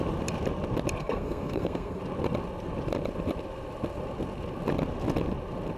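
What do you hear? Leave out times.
Road bike rolling fast on concrete in a group of riders, heard through a bike-mounted action camera: a steady rumble of tyres and wind, broken by frequent sharp clicks and rattles.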